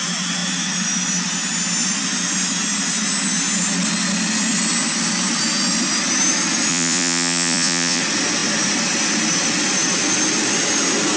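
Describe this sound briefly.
The MTT Y2K Turbine Superbike's Rolls-Royce gas-turbine engine spooling up and running.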